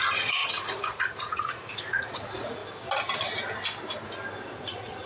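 Water dripping and trickling into a steel bowl as handfuls of washed, chopped fenugreek (methi) leaves are squeezed out by hand, with a few light taps.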